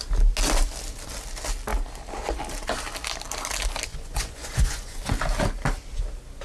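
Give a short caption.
Plastic wrapping tearing and crinkling as a boxed trading-card pack is unwrapped, with the taps and scrapes of the cardboard box being opened and handled.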